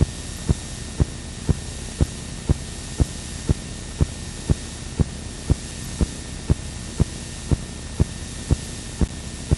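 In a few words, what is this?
clicking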